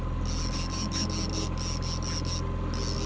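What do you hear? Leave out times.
Boat's outboard motor running steadily at trolling speed.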